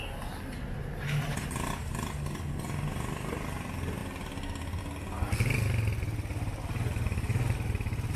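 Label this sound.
motorcycle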